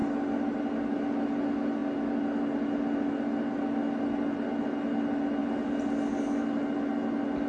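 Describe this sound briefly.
Steady hum of the cooling fans in a stack of HP microwave test instruments running, with a few sharp clicks as front-panel keys are pressed.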